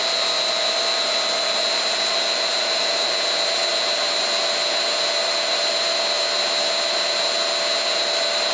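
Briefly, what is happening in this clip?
Industrial powder blenders running: a steady machine hum with a constant whine and a hiss.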